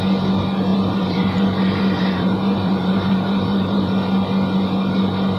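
Steady low electrical hum with a constant hiss, as from a running fan or appliance motor. One short sharp snip of scissors cutting thread comes just at the start.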